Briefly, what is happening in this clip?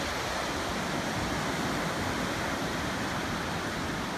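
Ocean surf.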